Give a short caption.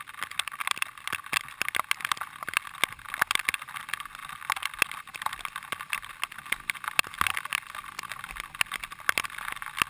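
Bicycle rattling and clattering as it rides over a rough, muddy trail: a steady jumble of sharp knocks and clicks with a hiss of noise underneath.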